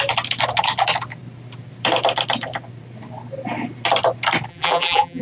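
Computer keyboard typing: three quick runs of keystrokes with short pauses between, as a command is typed.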